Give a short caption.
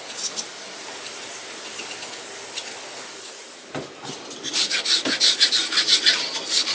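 Hand tools scraping old paint off a wooden chair.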